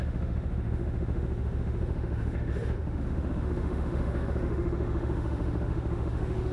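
Kawasaki Ninja 300's parallel-twin engine running steadily in traffic. About halfway through, another engine tone joins in as a cement mixer truck pulls up close beside it.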